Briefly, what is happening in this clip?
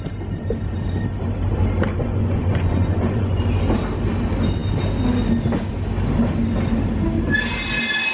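Passenger train coaches rolling over curved track and points, with a steady running rumble and repeated clacks over the rail joints.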